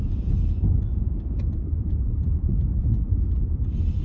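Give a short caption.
Car road noise heard from inside a moving car: a steady low rumble of engine and tyres.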